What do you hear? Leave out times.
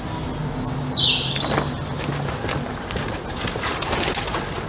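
Birds chirping outdoors.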